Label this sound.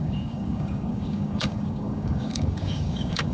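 ambience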